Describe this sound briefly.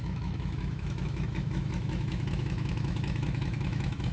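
Carbureted engine of a pro street Starfire firing up after the gas pedal is pumped.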